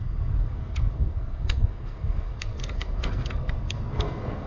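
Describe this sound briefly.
Wind buffeting the microphone and a low road rumble while riding a bicycle along a street.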